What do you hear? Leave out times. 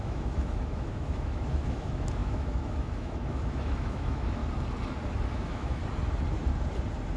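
2008 Blue Bird school bus cruising at freeway speed, heard from inside the cabin.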